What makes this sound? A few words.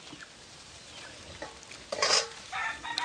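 rooster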